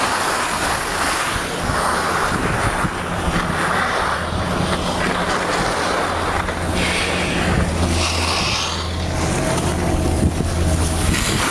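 Wind buffeting the microphone of a camera carried by a moving skier, mixed with the steady hiss of skis sliding over packed snow. Around the middle there is a stretch of rustling as the camera brushes against jacket fabric.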